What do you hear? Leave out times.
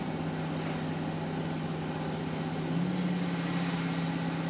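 Vehicle engine and road noise heard from inside while driving.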